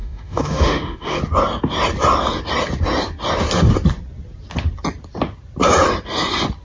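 A man panting hard from the exertion of doing push-ups: quick, rhythmic breaths in and out close to the microphone, with a low thump about three and a half seconds in.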